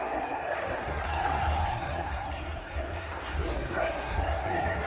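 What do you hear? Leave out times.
Basketball being dribbled on a hardwood gym floor during live play, with players' and spectators' voices calling out, all echoing in a large gymnasium.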